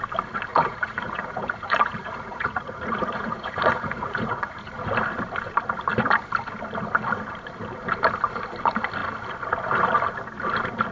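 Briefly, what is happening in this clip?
Double-bladed kayak paddle dipping into the sea on alternate sides.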